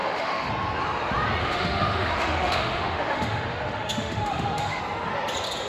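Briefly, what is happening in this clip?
A basketball dribbled and bouncing on a gym floor during a game, the thuds and shoe squeaks echoing in a large gym under the steady chatter of crowd voices.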